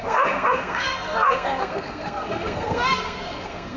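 A dog barking: three sharp barks in the first second and a half, with further higher yips after.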